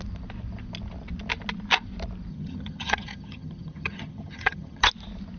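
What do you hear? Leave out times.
Irregular metallic clicks and clacks of a Smith & Wesson M&P 15-22 pistol being handled to clear a malfunction, as its action is worked by hand.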